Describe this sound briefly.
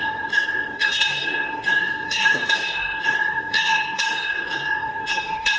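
Electric bells of an FS 64 level crossing ringing, four bells striking out of step in a fast, uneven metallic clatter while the barriers come down.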